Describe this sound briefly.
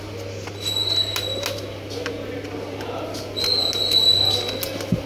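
Hand screwdriver turning out the small back-panel screws of a Lenovo G570 laptop: scattered light clicks and ticks of metal on the screws and plastic case.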